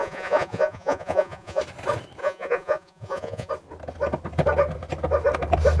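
Short pitched animal calls repeating a few times a second.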